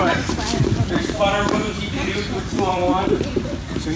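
Voices talking in an echoing gym, with a few short sharp knocks among them.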